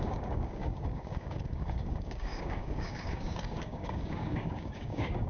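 Strong wind buffeting the microphone over water rushing along the hull of a J80 sailboat going fast in a blow, with many irregular knocks and slaps throughout.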